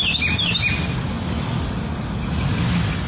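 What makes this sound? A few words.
bird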